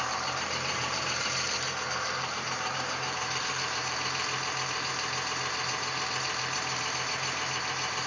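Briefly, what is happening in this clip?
A motor running steadily with a low, pulsing hum and a rushing noise that swells and eases.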